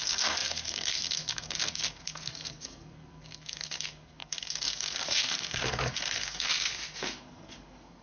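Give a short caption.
Foil wrapper of a Panini Adrenalyn XL trading card pack being crinkled and torn open by hand, in two long bouts of crackling.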